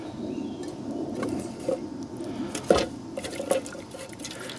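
Hazel-wood ash and hot water being stirred together in an aluminium mess tin into a wet slurry: a steady sloshing, scraping liquid sound with a few knocks against the tin.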